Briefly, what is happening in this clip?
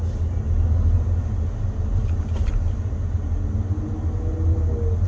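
Steady low rumble of road and engine noise inside a moving Kia car's cabin.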